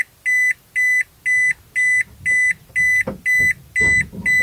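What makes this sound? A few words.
car chime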